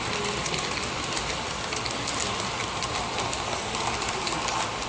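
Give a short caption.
HO scale model freight train running on the layout track: a steady whir from the locomotive motors and rolling cars, with many light clicks of the metal wheels on the rails.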